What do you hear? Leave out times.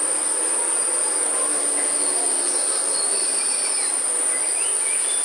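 Insects shrilling in a steady, unbroken high-pitched drone.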